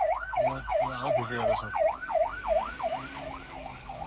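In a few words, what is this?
siren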